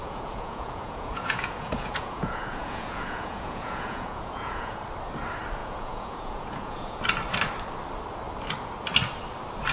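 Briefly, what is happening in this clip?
Red deer stags' antlers clashing.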